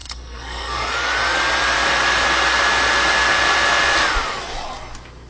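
Handheld hair dryer switched on with a click, its motor whine rising in pitch as it spins up, then blowing steadily. It is switched off about a second before the end, the whine falling and the rush of air dying away.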